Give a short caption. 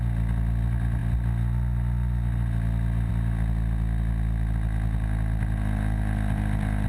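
Model aircraft's O.S. 55 AX two-stroke glow engine idling steadily, heard up close from the plane itself.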